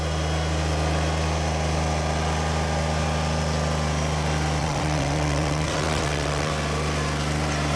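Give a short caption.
Subcompact tractor engine running steadily at working speed while the tractor drives the dirt trail.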